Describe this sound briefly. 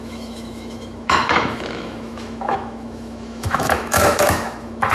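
Coffee beans crushed by pressing the flat bottom of a mug into a small ceramic bowl, a makeshift mortar and pestle.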